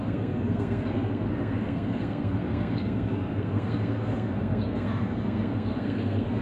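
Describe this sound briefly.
A steady low mechanical hum, like distant machinery or traffic, that holds even throughout, with a few faint short high chirps now and then.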